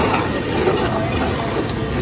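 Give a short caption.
A steel ladle stirring a watery lentil-and-gourd curry in a large aluminium pot, clinking sharply against the pot several times, over steady background noise.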